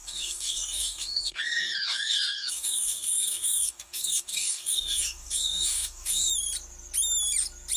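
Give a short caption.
Newborn mouse pups squeaking.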